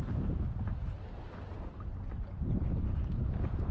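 Wind buffeting the microphone: a continuous, uneven low rumble.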